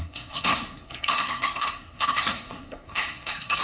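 Crockery, glasses and cutlery clinking and clattering as they are handled, a string of separate sharp clinks, some with a short ring.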